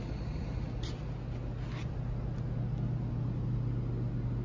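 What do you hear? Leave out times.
Steady machine drone with a low hum, like a running engine, unchanged throughout.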